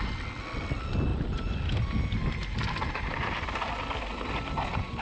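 Wind buffeting a GoPro microphone and mountain bike tyres rolling over a gravel trail, with a steady low rumble. From about two and a half seconds in, a louder gravelly hiss comes in as the bike slows toward the stop at the trail's end.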